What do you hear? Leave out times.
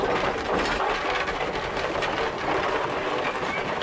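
Foster steam traction engine No. 3452 on the move: a rapid, even mechanical clatter from its engine and gearing over a steady tone. It grows louder as the engine nears and passes close.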